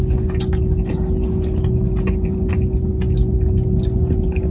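A person chewing a mouthful of soft chocolate-chip cookie close to the microphone: faint, irregular wet mouth clicks over a steady low hum.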